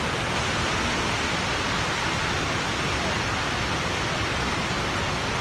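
Niagara Falls: a steady, dense rush of water plunging onto the rocks and river below, an even, unbroken noise.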